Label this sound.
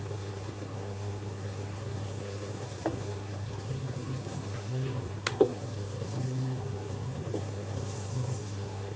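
frying onions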